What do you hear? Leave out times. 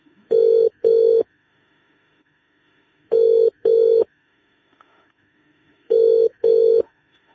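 Telephone ringing tone heard down the line by the caller.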